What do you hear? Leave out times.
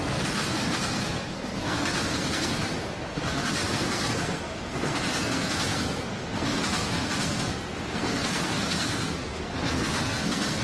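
Freight train of autorack cars rolling past close by.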